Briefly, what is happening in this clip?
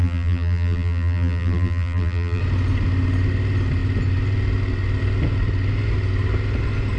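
Yamaha Ténéré 700's 689 cc parallel-twin engine running steadily at low road speed, heard from on the bike, with a few brief gusts of noise later on.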